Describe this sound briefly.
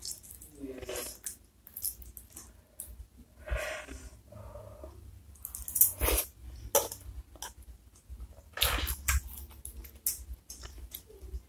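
Close-miked eating sounds: a person chewing and slurping beef meatball soup with flat noodles, with many short wet mouth clicks and smacks.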